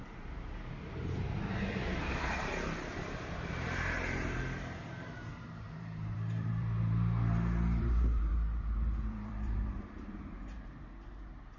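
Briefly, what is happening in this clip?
Road traffic: cars and motor scooters driving past one after another.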